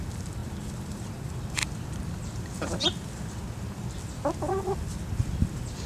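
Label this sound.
chicken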